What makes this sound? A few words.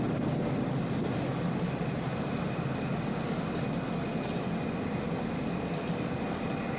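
boat engine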